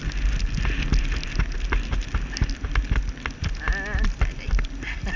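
A pony's hooves striking a snowy track at a fast pace, a quick irregular run of dull knocks, with wind rumbling on the helmet-mounted microphone.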